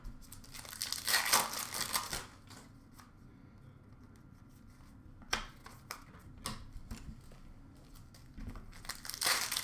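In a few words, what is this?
card pack wrapper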